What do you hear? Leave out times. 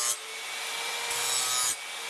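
Handheld angle grinder with a sanding disc running with a steady whine while it grinds a leaf-spring steel cleaver blade.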